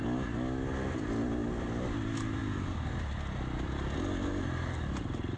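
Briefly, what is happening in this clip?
Dirt-bike engine running under changing throttle on an enduro trail ride, its pitch rising and falling over and over as the rider works the throttle.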